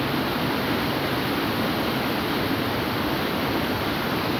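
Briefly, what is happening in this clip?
Capibaribe River in flood, its swollen muddy water rushing steadily over and around rocks.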